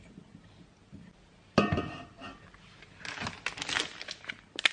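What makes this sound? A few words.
kitchenware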